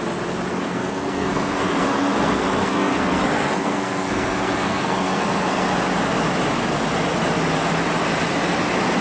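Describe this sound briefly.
Large diesel coach engine labouring up a steep, rough unpaved climb, its note wavering up and down in pitch, with the broad noise of tyres on loose gravel.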